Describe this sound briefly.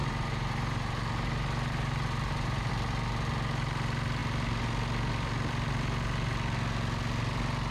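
Simplicity 2010 garden tractor's engine running steadily under load as it pulls a cultivator through the corn rows, heard close up from the tractor itself.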